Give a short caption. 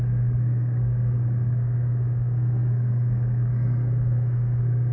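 Steady low electrical hum picked up by the microphone, unchanging and with no speech over it; the speaker puts the hum down to a newly fitted microphone.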